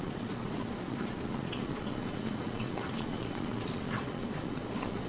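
A corgi chewing and licking vegetables off a plate, making scattered small wet clicks and smacks over a steady low hum.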